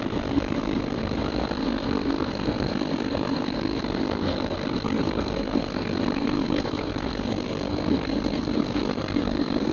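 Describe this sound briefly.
Steady mechanical whirring drone from an indoor cycling setup under a rider pedalling.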